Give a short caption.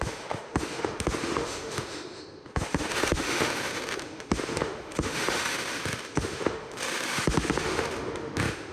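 Consumer 1.4G aerial fireworks firing in rapid succession: a dense string of launches and bursting bangs.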